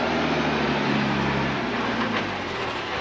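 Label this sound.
truck engine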